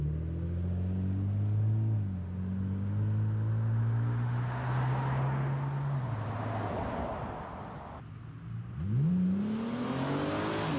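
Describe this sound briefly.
2014 Ford Taurus SHO's twin-turbo EcoBoost V6 running through a prototype custom exhaust.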